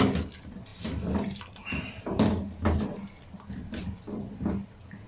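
A silicone-tipped spatula stirs raw chicken pieces through wet, oily masala in a pot: irregular scrapes against the pot and wet squelches, a couple a second. The chicken is being fried in the masala (bhuna).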